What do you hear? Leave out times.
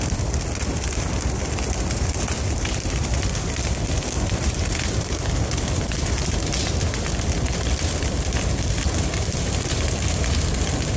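Burn pile fire crackling and popping steadily over a low, even rush of noise.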